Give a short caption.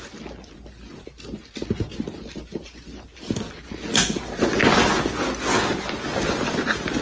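Nylon backpack fabric and webbing straps rustling and scraping as compression straps are threaded under a pouch's daisy chains and folded back over.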